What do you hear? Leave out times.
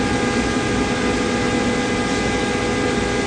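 Steady hum of machinery with several steady whining tones.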